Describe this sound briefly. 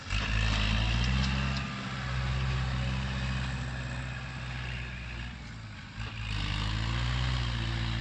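Kubota tractor's diesel engine running under load as its front dozer blade pushes soil, the engine speed dipping and picking up again several times.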